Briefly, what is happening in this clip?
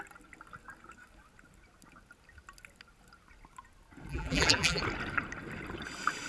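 Scuba diver breathing through a regulator, heard underwater. Each exhale is a rush of bubbles, and each inhale is a hiss from the regulator.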